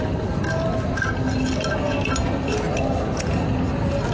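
Small clicks and light metallic clinks as wire connector plugs are pushed onto the terminals of a motorcycle disc horn, with the sharpest clicks about a second in and just after two seconds.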